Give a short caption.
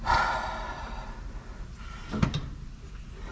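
Hands handling tools and CPVC pipe fittings on top of a water heater: irregular clicks, knocks and clatter.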